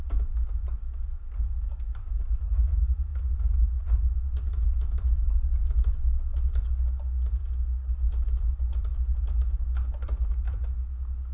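Typing on a computer keyboard: irregular keystrokes in uneven spells, over a steady low hum.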